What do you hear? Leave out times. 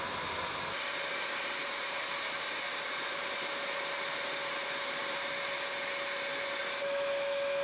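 Steady loud hiss of steam escaping from a narrow-gauge steam locomotive standing in steam, its tone changing abruptly a couple of times.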